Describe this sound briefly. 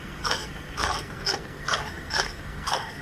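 A macaque sucking on a straw in a juice carton that is nearly empty.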